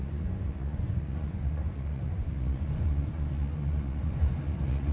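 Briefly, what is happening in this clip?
JR 205 series electric commuter train approaching and passing close by, with a steady rumble of wheels on rail and clickety-clack over the rail joints.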